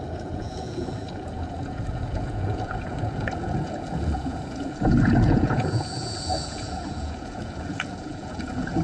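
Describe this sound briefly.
Underwater sound on a coral reef picked up by a diving camera: a low rumbling wash with scattered sharp clicks.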